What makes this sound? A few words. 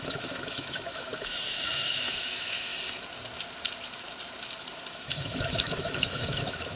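scuba regulator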